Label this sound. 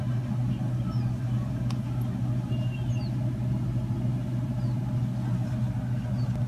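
hum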